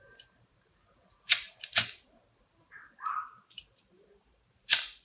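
Three sharp clicks from a disposable lighter being handled while a ribbon edge is heat-sealed, two close together and a third a few seconds later, with a brief soft rustle of fingers on ribbon between them.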